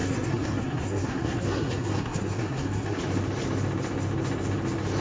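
Hands rubbing and kneading the bare sole of a foot in a massage, soft repeated strokes of skin on skin over a low steady hum, with a louder brief swish near the end.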